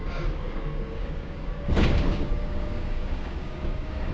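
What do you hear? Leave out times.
Seibu 9000 series electric train running, heard inside the car: the Hitachi IGBT VVVF inverter and traction motors whine, climbing steadily in pitch as the train gathers speed, over wheel-on-rail rumble.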